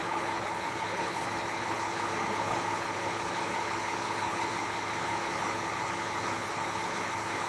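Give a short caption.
Fire engine's diesel engine idling steadily at an unchanging pitch.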